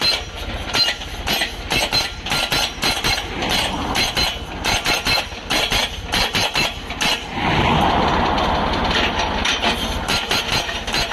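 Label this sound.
post driver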